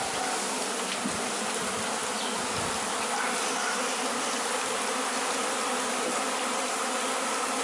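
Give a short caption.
A swarm of honey bees in flight, many wings making one steady, droning hum that swells slightly over time. A few faint knocks come through now and then.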